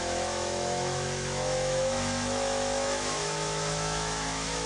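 V8 engine running under load on an engine dynamometer during a power pull, with a loud, steady exhaust note.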